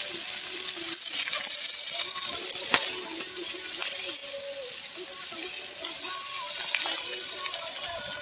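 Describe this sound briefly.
Leftover turkey dinner sizzling in a cast iron Dutch oven over a wood fire.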